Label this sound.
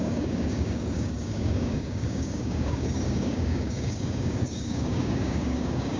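freight train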